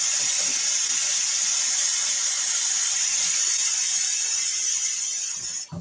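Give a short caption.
Toothbrush scrubbing a vinyl reborn doll head in quick strokes, working off its painted hair.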